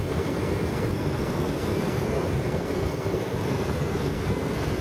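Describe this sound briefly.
Steady rushing of air over a light plane's cabin and windscreen in an engine-out glide, with the propeller stopped and no engine sound.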